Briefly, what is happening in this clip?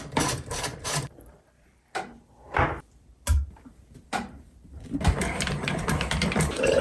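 Metal sausage-stuffer parts clinking and knocking as they are handled.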